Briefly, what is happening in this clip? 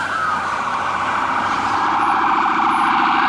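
Emergency vehicle sirens approaching.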